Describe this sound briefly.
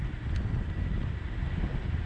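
Wind buffeting the microphone in a steady low rumble while riding along a road.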